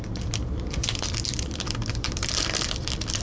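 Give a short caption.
A foil trading-card pack crinkling and tearing as it is opened by hand.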